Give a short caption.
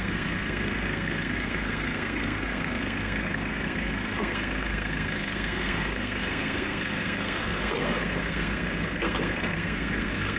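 JCB 3DX backhoe loader's diesel engine running steadily while digging, with a few short sharp knocks.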